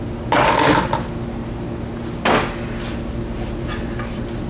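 A brief clatter of knocks about half a second in and a single sharp knock about two and a half seconds in, over a faint steady hum.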